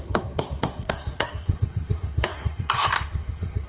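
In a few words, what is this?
hammer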